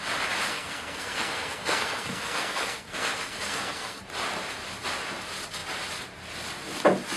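Plastic rustle and crinkle of a disposable isolation gown being rolled up and handled, in repeated swells. A single knock near the end as a metal folding chair is moved into place.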